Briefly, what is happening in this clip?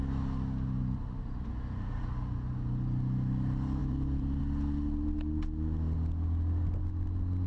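Supercharged 1.6-litre four-cylinder engine of a Mini Cooper S (R53) with a straight-piped exhaust, heard from inside the cabin while driving through the gears of its manual transmission. The engine note climbs under acceleration and drops at each gear change, a few times, with a stretch of steady cruising in between.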